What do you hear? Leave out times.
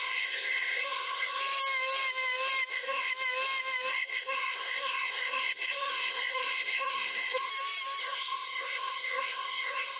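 Router spindle of a homemade belt-driven CNC facing an aluminum bar dry, without cutting oil.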